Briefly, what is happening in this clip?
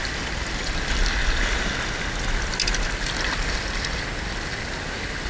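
Small waves lapping and washing against a rocky, shell-covered shoreline.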